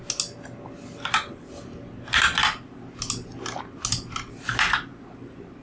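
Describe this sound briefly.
Computer keyboard and mouse clicks, a dozen or so at irregular intervals.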